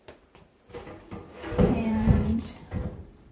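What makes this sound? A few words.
handling noise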